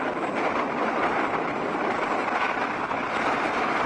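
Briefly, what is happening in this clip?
Amusement-ride train running along its track: a steady loud rumble and rattle, with a few faint high squeals over it.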